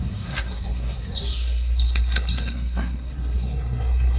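Small birds chirping in short, high calls, with a few light clicks and a steady low rumble underneath.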